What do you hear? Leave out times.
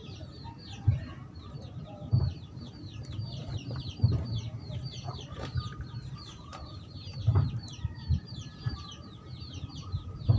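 A steel shovel scooping and scraping potting soil on a plastic tarp.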